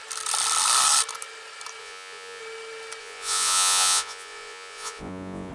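Usha sewing machine stitching in two short runs, each about a second long and about three seconds apart, as a Velcro strip is sewn onto towelling fabric.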